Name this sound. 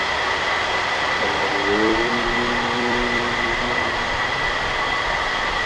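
chanting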